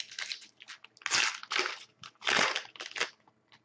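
Trading cards and their packaging crinkling and rustling as hands sort through them, in a string of short bursts, the loudest about one and two seconds in, stopping near the end.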